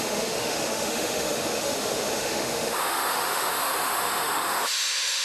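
Gas torch flame hissing steadily; the sound changes abruptly about halfway through and again near the end, turning thinner each time.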